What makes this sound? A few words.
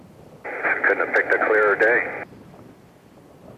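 two-way radio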